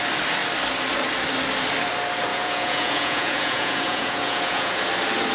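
iRobot Roomba robot vacuum running as it moves across a hardwood floor: a steady hiss from its vacuum motor and brushes, with a faint steady high tone.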